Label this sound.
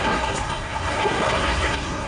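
lake waves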